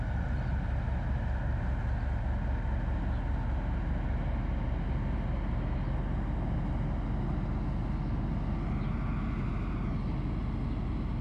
An der Anlegestation Hügel der Weissen Flotte. Der Klang eines Flugzeugüberflugs über den see, dann die Ankunft eines Boots, Passagiere, die das Boot besteigen und die Abfahrt des Bootes.
At the landing station Hügel of the white fleet. The sound of a plane crossing the lake, the arrival of a boat, passengers talking and entering the boat and the departure of the boat.
Projekt - Stadtklang//: Hörorte - topographic field recordings and social ambiences